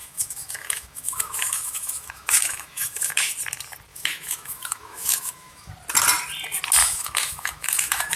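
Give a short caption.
Plastic sachets of Frisian Flag sweetened condensed milk crinkling and crackling in irregular bursts as they are squeezed and wrung out by hand.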